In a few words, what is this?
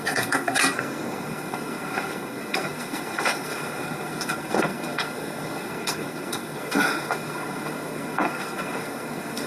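knocks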